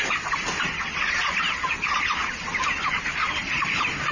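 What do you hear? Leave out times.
A large flock of 29-day-old broiler chickens in a shed, many birds calling at once in a dense, unbroken chatter of short clucks and peeps.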